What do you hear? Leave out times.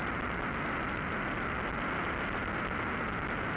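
Mosquito NRG powered hang-glider harness's two-stroke engine and propeller running steadily at cruise power, heard with wind rushing past the wing-mounted camera.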